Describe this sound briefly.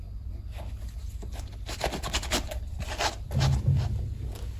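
A suede brush or eraser rubbing back and forth over black suede, in scratchy bursts of quick strokes.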